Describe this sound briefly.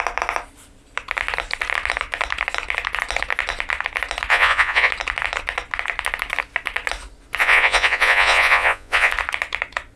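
Fast typing on a Leobog Hi75 aluminium gasket-mount mechanical keyboard fitted with Vertex V1 switches: dense runs of crisp, poppy keystrokes that sound like bubble wrap.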